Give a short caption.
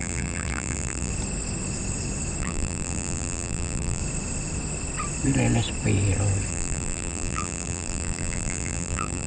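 Night chorus of crickets and other insects.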